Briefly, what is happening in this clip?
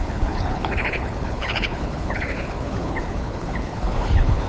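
Intrepid Extra reel's check clicking in short, rapid rattles as line is wound in on a hooked fish being played in towards the net, over a low rumble of wind on the microphone.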